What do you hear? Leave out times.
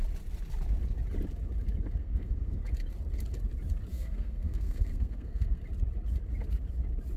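Low rumble of a vehicle driving up a rough unpaved mountain road, heard from the vehicle, with scattered small knocks and crackles from the dirt and gravel surface.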